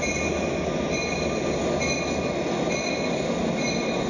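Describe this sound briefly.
Train running past.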